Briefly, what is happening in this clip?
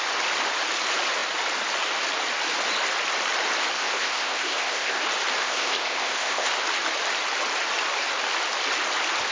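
Shallow stream rushing over a pebble and rock bed: a steady, unbroken babble of moving water.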